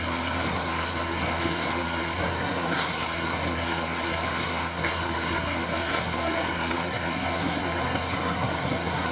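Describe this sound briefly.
Timberjack 1070 wheeled forestry harvester's diesel engine running steadily with a constant low hum, under load from the hydraulic crane working the harvester head.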